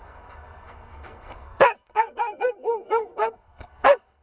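Sprocker spaniel barking: a loud sharp bark about two seconds in, then a quick run of short high yelping barks, about five a second, then another loud bark near the end.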